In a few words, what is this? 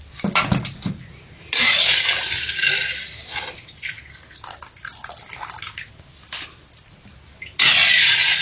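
pouring liquid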